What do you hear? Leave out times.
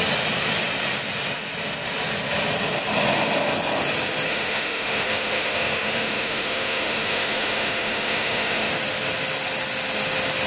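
Homemade small gas turbine engine spooling up.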